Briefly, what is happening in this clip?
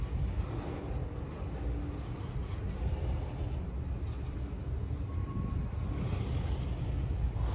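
Double-stack intermodal container train rolling past, its well cars making a steady low rumble of wheels on rail.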